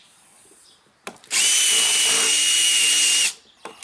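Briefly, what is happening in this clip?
Cordless drill with a countersink bit running under load in four bursts, cutting countersinks for screw heads in a board.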